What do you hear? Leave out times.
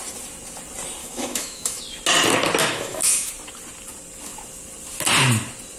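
Rolled paper weaving tubes rustling and scraping against each other as they are threaded by hand through the spokes of a basket frame.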